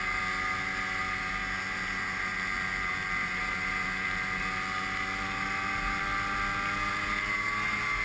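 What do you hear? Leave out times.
Vintage two-stroke snowmobile engine running at a steady cruising speed, heard from the rider's seat.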